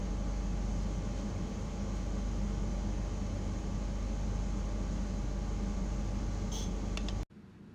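Steady room hum and hiss, with a couple of faint clicks just before it cuts off abruptly near the end.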